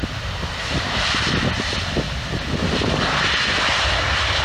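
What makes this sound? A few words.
jet engine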